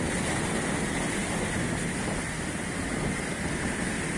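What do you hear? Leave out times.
Strong wind buffeting the microphone over surf breaking and washing against a rock breakwater, a steady dense rush throughout.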